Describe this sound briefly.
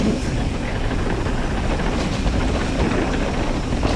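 Mountain bike rolling fast down a dirt trail, with wind rushing over the action camera's microphone and tyre noise, and a few sharp knocks from the bike over bumps.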